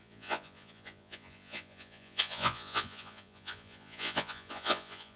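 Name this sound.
booster pack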